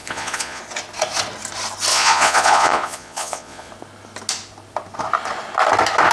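Clear plastic packaging tray crinkling and clicking as it is handled. There are scattered sharp clicks and a longer crackle about one and a half to two and a half seconds in.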